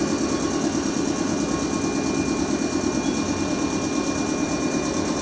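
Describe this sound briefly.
Electric commuter trains at a station platform.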